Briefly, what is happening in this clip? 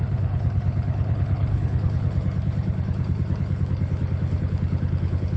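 Bosch EcoSilence Drive front-loading washing machine spinning with its balance sensor switched off: a steady drum-and-motor hum with a rapid rhythmic thudding.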